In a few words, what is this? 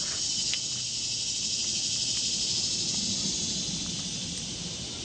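insects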